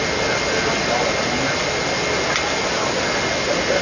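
Steady rushing noise of a busy exhibition hall, with indistinct voices in the background and a single sharp click about two and a half seconds in.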